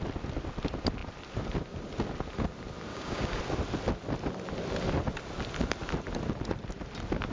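Strong, gusty storm wind buffeting the microphone: a heavy low rumble that surges and drops, with irregular crackles and pops.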